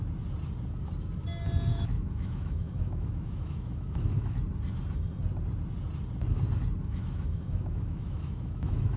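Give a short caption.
Road and engine noise inside a moving car in city traffic: a steady low rumble throughout.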